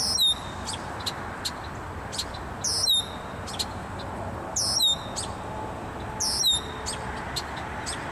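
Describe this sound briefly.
A bird calling.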